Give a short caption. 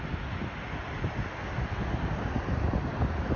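Steady road and traffic noise heard from inside a moving car: engines and tyres running as a continuous low rumble, with no horns or single loud events.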